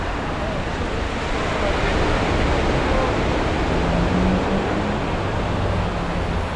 Kontxa Pasealekua, Donostia, Gipuzkoa, Espagne - CABINE ROYALE
CABINE ROYALE ST SEBASTIEN front of the océan
Captation ZOOM H6